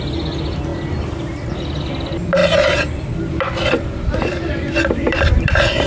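Chopped green onions and herbs being scraped off a wooden cutting board into a wooden bowl. There is one loud rasping scrape about two and a half seconds in, two knocks, then a run of shorter scrapes and rustles.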